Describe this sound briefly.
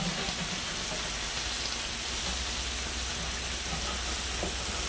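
Oiled, marinated chicken pieces sizzling steadily on a hot cast iron stovetop grill as they are turned over with tongs.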